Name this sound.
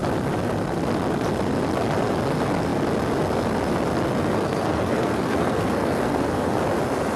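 helicopter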